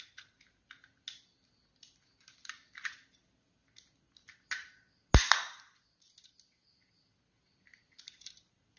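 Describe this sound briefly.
Plastic clicks, snaps and short scrapes from a quartz clock movement's case being pried open with a flat metal tool, scattered and irregular.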